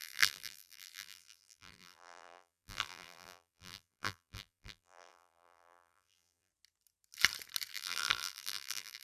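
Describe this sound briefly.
A pile of small seashells, pebbles and beads on carpet crunching and crackling as it is raked and pressed through. It comes in two dense spells, with a few scattered cracks and a short lull between.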